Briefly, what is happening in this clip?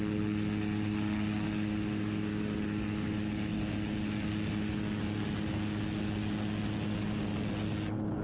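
Seamax amphibian's Rotax 912 engine and pusher propeller running at low power.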